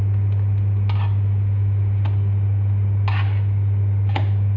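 A metal spoon scraping and tapping against a non-stick frying pan, about five short strokes roughly a second apart, as a pancake is lifted out. A steady low hum runs underneath.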